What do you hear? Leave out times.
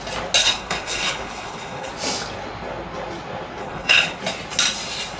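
Scattered clinks and taps of metal plates and serving spoons during a meal eaten by hand. The clinks are sharp and ring briefly.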